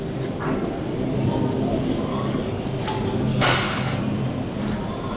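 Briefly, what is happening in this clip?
Shopping cart rolling over a store floor, a steady low rumble.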